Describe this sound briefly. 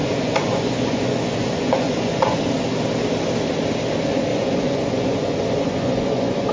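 Kitchen range hood exhaust fan running with a steady hum.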